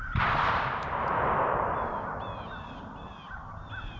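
Crows cawing repeatedly, and about half a second in a single sudden loud bang whose rushing tail fades over about two seconds.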